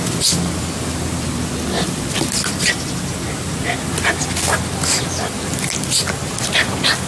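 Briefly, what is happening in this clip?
Toy poodle pouncing and snapping at an insect in the grass: scattered short, sharp sounds at an irregular pace.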